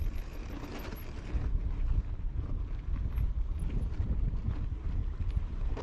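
Wind buffeting the microphone as a steady low rumble, with scattered light clicks and rattles from the mountain bike rolling over rough ground.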